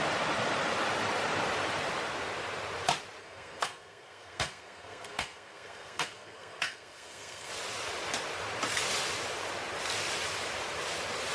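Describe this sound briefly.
Steady rush of running water.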